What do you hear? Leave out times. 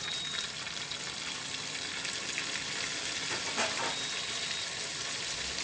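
Tomatoes, spices and onions sizzling in hot oil in an aluminium pressure cooker, stirred with a wooden spatula.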